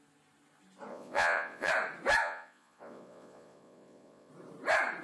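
Young Cavalier King Charles spaniel barking: three sharp barks in quick succession about a second in, then two more near the end.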